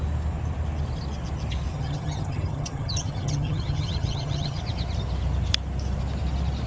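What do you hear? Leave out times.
A hummingbird singing.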